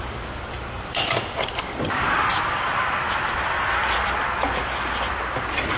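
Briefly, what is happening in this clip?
Hercules cordless ratchet running in several short bursts.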